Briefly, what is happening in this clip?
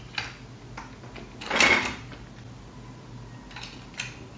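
Large plastic building bricks, beams and axles being handled and pressed together by hand, giving irregular clicks and clacks throughout.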